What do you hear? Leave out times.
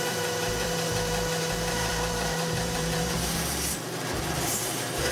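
Bandsaw cutting the profile of a curly maple block laminated to a purpleheart sole.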